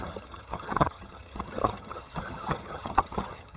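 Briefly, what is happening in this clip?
Mountain bike rolling down rough, rocky singletrack: tyres running over stones and grass, the bike rattling, with frequent irregular knocks as it hits bumps.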